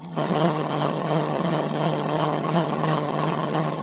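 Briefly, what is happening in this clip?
Drill press running with its bit cutting into a billet metal shift knob adapter clamped in a vise, boring it out.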